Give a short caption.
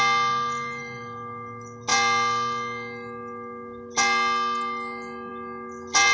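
A single church bell tolling.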